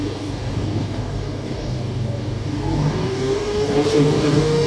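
Electric stand mixer running, its motor whirring steadily with a pitch that drifts up and down as it mixes cookie dough.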